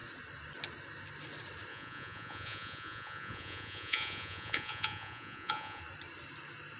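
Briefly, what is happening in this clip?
A metal fork clinking against a glass dish a handful of times, in sharp separate clicks, while bread slices are pressed and turned in a milk-and-egg mixture, with soft wet stirring sounds between the clinks.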